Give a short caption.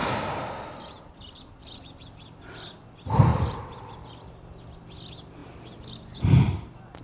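Three breathy blows of air.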